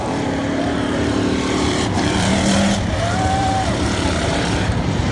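Race cars' engines running loud as they lap a dirt oval, with steady engine drone.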